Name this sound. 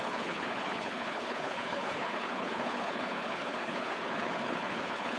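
ferry engine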